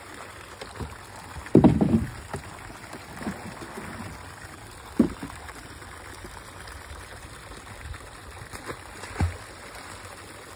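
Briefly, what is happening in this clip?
Water pouring steadily from an outlet pipe into a pond, broken by a few short, louder splashes and knocks as young sturgeon are tossed from plastic crates into the water.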